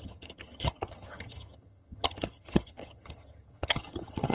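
Cardboard gimbal box handled and opened: irregular rustling, scraping and light knocks of cardboard against cardboard and fingers as the lid comes off.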